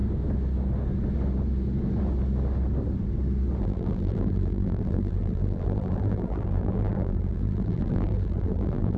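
Sightseeing boat's engine running with a steady low hum, under wind buffeting the microphone and the rush of the churning wake astern.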